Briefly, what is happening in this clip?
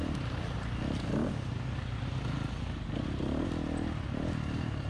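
Dirt bike engine running hard, its revs rising and falling continually as it is ridden.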